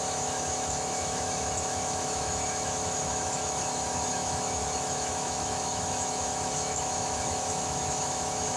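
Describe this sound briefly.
Car tyre being filled through a lock-on air chuck and inflator hose, with an air compressor running: a constant hum with a hiss of air.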